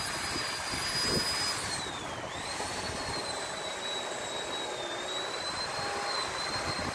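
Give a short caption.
Two-stroke chainsaw running at high revs, cutting the spruce trunk.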